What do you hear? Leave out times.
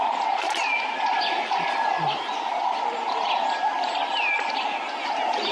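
Birds calling in the bush.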